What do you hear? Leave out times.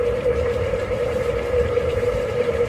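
A steady mechanical hum: an unchanging mid-pitched drone over a low even rush, like an electric appliance or motor running.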